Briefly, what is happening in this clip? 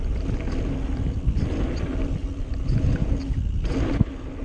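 Wind buffeting the microphone and tyre rumble from a mountain bike riding fast down a dirt trail, with a few sharp knocks from the bike over bumps.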